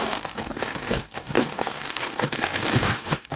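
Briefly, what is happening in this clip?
Clear plastic packaging bag crinkling continuously as it is cut open and pulled off a folded fabric sandbag.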